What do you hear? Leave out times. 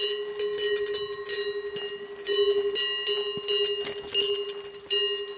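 Cowbell on a grazing cow clanking over and over, a ringing metallic tone struck many times in quick irregular succession.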